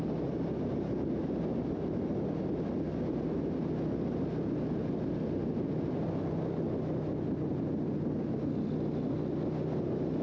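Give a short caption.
Harley-Davidson V-twin motorcycle accelerating.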